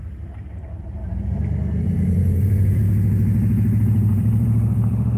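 Pickup truck engine accelerating as the truck pulls away and drives close past. The engine hum swells about one and a half seconds in, stays loud for a few seconds, then begins to ease near the end.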